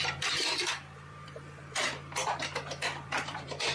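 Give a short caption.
An irregular series of short clattering knocks and clinks, like hard objects being handled, over a steady low hum.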